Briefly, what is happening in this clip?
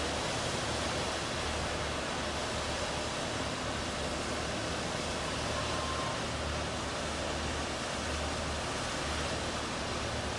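Catamaran fast ferry's engines and waterjets running while it manoeuvres off the berth: a steady low rumble under a rushing wash of churned water.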